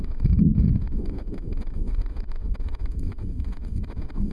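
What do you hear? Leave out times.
Muffled low rumble of water moving against a camera held underwater.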